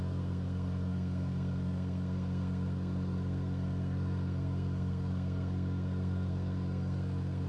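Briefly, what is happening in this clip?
Honda Supra 125 single-cylinder four-stroke motorcycle engine powering a small boat, held at high revs under full throttle, giving a loud, steady drone.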